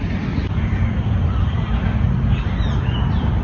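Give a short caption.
Birds calling in the trees, a few short chirps scattered through, over a steady low rumble.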